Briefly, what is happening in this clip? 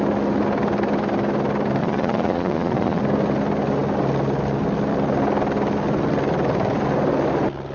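Helicopter flying low overhead.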